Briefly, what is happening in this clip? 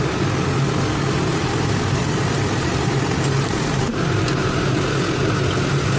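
Steady low mechanical hum of a running motor, with a few light clicks.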